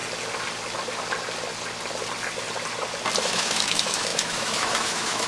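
Water splashing, trickling and bubbling in a reef aquarium's wet/dry sump and drain plumbing, with the drain valve nearly closed and the water level rising. It grows louder and splashier about three and a half seconds in.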